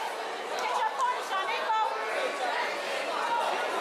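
Crowd chatter with several voices calling out, overlapping, in a large hall.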